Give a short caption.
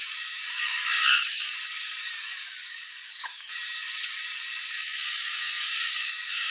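Round cutter shear cutting the outside of a spinning resin-and-walnut bowl on a wood lathe.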